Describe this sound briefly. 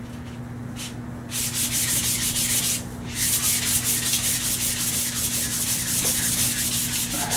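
Fine-grit (400 to 600) sandpaper rubbed by hand along a Crosman 760 air rifle's metal barrel in fast back-and-forth strokes, smoothing and polishing out the ridges left by the factory machining.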